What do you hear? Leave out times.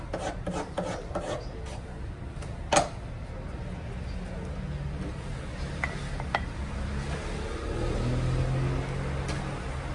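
Kitchen utensil clatter while fatteh is dished up: a metal ladle knocks and scrapes against an aluminium pot and a plastic takeaway tray. There are scattered sharp clicks, a few of them louder knocks, over a low steady background hum.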